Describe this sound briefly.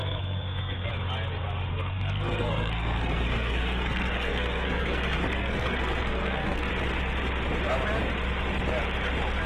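A small high-wing plane's engine running steadily while taxiing, heard from inside the cabin with the door open.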